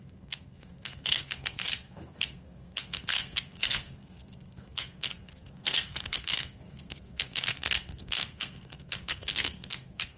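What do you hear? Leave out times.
A 3x3 speed cube being turned fast during a timed solve: bursts of quick, sharp plastic clicks and clacks, broken by short pauses between bursts.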